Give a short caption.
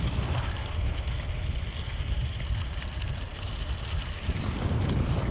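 Wind buffeting an action camera's microphone on a moving bicycle.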